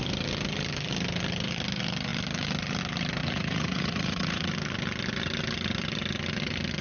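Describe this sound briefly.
Motor vehicle engine running steadily with wind and road noise, heard from on board while moving.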